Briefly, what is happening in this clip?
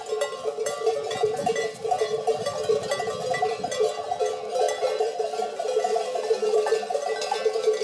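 Dense, continuous jangling of many sheep bells, some 130 traditional Provençal sonnailles (platelles, piques, clavelas and redons), clanking unevenly as the flock walks.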